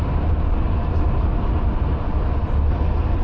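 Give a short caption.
Steady road and engine rumble heard from inside a car travelling at expressway speed, loud and heavy in the low end.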